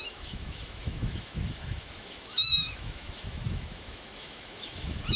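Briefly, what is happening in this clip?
Kitten mewing over and over.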